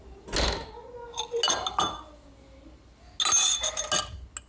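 An oven door swinging shut with a dull thud about half a second in, followed by a few light clinks. A little past the middle comes a cluster of bright, ringing clinks of a stainless mesh sieve knocking against a glass mixing bowl.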